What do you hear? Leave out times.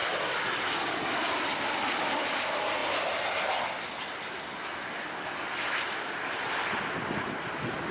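Boeing 737-700 jet on final approach with gear down.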